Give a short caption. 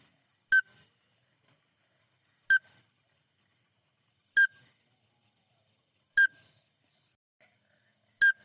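Lure call of the bawangan paddy-field bird. It opens with a short wavering note.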